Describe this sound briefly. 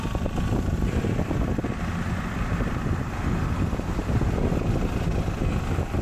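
Steady engine drone and road noise of a vehicle driving along a highway.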